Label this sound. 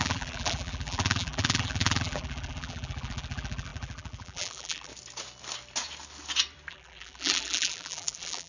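gravel pouring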